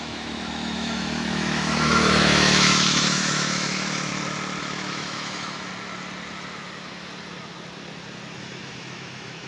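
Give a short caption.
A motor vehicle passes on the road.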